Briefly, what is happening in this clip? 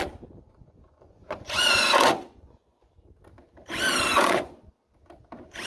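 DeWalt cordless drill/driver driving screws into wooden boards.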